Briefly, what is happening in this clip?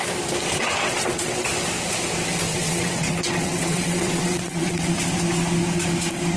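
Broken-glass sorting machine running: a steady motor hum under a constant dense clatter of small glass fragments.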